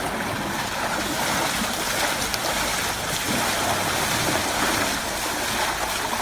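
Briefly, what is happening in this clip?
Water splashing and sloshing around elephants bathing in a shallow river.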